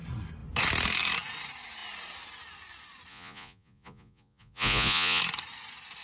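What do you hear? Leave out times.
Hand wrench working the bolts of a car's front brake caliper: scattered metal clicks and clinks.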